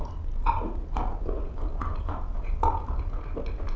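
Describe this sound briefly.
Close-miked chewing of wet chalk: irregular crunches, crackles and wet mouth clicks, over a low steady hum.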